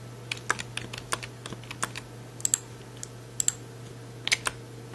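Scattered, irregular clicks and taps of a computer keyboard and mouse, a dozen or so, quiet, over a low steady hum.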